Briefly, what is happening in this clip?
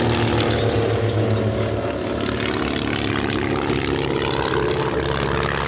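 Pair of Van's RV-8 aerobatic light aircraft flying in formation, their piston engines and propellers droning and sliding up and down in pitch as they manoeuvre and pass.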